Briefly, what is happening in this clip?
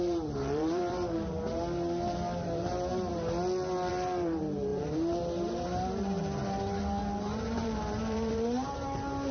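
Motorcycle engine revved hard during a burnout, held at high revs for long stretches and dropping and climbing again and again.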